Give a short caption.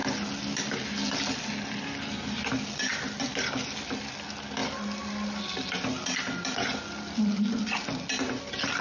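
Stuffed bitter gourds sizzling as they fry in oil in a pan, while a spatula stirs and turns them.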